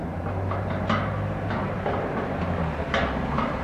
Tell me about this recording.
Walking home late at night there was just enough breeze to catch the rotatable metal KEYS CUT sign to set it spinning in motion. Using my small TASCAM DR100 and a home made wind sock and putting the microphone very close to the base and side of the sign made this recording.